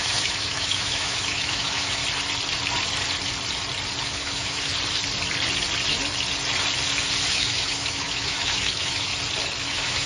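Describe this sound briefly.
Coated chicken wings deep-frying in hot oil, a steady sizzle.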